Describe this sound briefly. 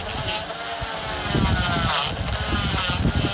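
Die grinder with a rotary burr grinding into stone. Its whine sags and recovers as the bit bites and eases off, over a rough scraping chatter.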